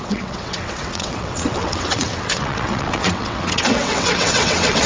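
A few sharp clicks, then from about four seconds in a car's starter cranking the engine with a steady, rapid rhythm. The engine does not catch: the car will not start despite having fuel.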